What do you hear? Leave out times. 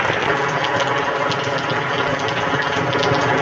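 Heavy rain falling on water and wet ground: a steady hiss dotted with the clicks of individual drops.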